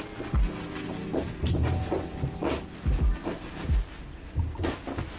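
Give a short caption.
Plastic masking sheet crinkling and rustling as it is pressed and smoothed against a surfboard by hand, with a string of small taps and knocks.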